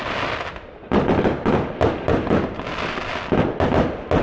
Fireworks - 2019 - Av. Eugene Levy 50-52-54, 2705-304 Colares, Portugal - New year 2019 - fireworks
Fireworks announcing the new year 2019, launched from the beach (Praia da Maças). Recorded with a SD mixpre6 and a AT BP4025 XY stereo mic.